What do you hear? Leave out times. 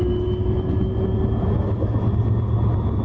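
Tram running, heard from inside the passenger saloon.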